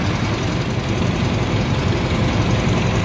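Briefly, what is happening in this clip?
Small wooden fishing boat's engine running steadily under way.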